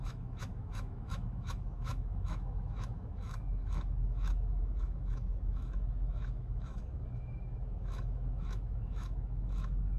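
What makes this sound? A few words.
clicking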